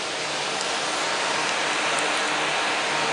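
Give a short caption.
Steady machine noise.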